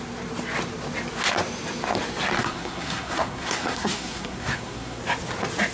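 Small dog rooting around in its fabric bed and a towel after a tennis ball: irregular scratching and rustling, with a run of short sharp scuffs from about one and a half seconds in until about five and a half seconds in.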